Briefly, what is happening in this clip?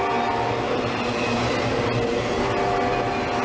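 Freight locomotive horn giving a horn salute.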